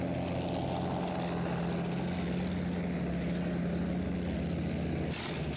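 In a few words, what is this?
boat engine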